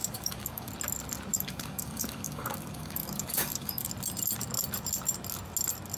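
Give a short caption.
Greyhound gnawing and crunching a raw turkey leg, with the metal tags on its collar jingling in quick, irregular clicks as its jaws work.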